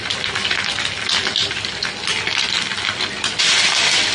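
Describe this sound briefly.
An egg goes into hot oil in a nonstick frying pan and at once sizzles and crackles, with scattered sharp pops of spitting oil.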